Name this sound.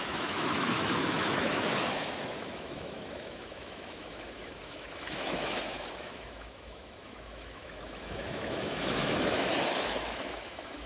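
sea waves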